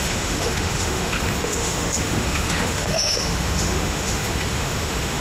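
Small songbirds calling: scattered short, high-pitched chirps and chips, a few at a time, over a faint steady background hiss.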